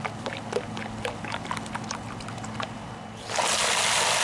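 Car wash soap gel poured from a bottle into a bucket of suds, making small irregular plips and splashes. About three and a half seconds in, a garden hose stream starts hissing loudly into the bucket.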